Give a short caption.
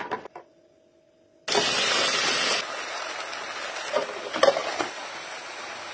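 Tomato slices sizzling in hot oil in a frying pan, with clinks of a spoon and spatula against the cookware.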